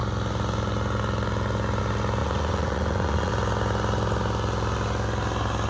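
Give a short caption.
Caterpillar 3208 V8 diesel of a White 4-150 tractor running steadily under load while pulling a plow.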